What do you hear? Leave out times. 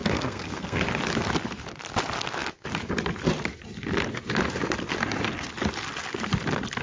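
Tissue paper and a plastic shopping bag crinkling and rustling in a cardboard box as hands rummage through them and pull them out. The crackle goes on throughout, with many small sharp crackles.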